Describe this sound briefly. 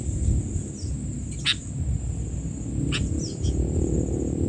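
Insects buzzing steadily at a high pitch, broken by a handful of short rustling flutters from a sooty-headed bulbul stuck on a lime-glue trap stick and flapping against the dry cut vegetation.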